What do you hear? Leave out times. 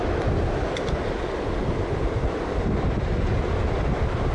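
Wind buffeting the microphone over the steady rush of river current, a continuous rumbling noise with no clear breaks.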